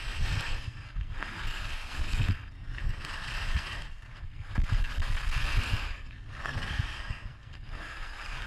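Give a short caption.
Skis carving turns on freshly groomed snow.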